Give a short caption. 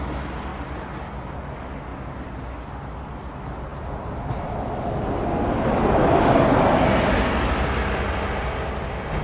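Jet engines of an Airbus narrow-body twinjet on final approach.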